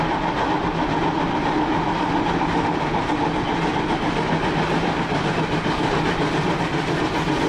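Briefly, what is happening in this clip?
Two GWR 64xx Class 0-6-0 pannier tank steam locomotives double-heading a train.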